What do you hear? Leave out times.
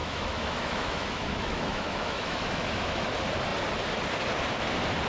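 Surf washing onto a sandy beach, swelling and easing in slow surges, with wind rumbling on the microphone.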